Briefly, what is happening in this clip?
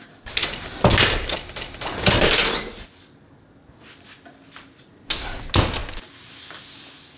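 Heavy bangs on a wooden door.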